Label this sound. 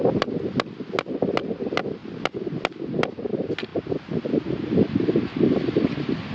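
knife scraping wood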